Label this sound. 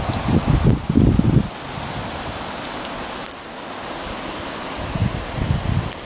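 outdoor ambience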